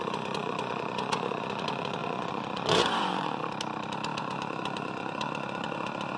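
Chainsaw mounted in an Alaskan chainsaw mill, running steadily at idle without cutting, with one quick blip of the throttle about three seconds in.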